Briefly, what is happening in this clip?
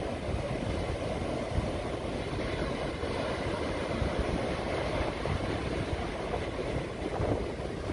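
Surf on a sandy beach.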